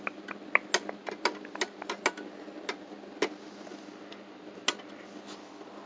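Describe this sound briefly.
A run of sharp, light clicks and taps of plastic and metal as a die-cast toy car and its plastic packaging are handled.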